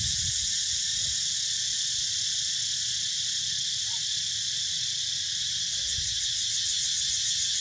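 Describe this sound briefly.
Steady, shrill chorus of insects with a fast pulsing buzz, unbroken throughout, over irregular low rumbles.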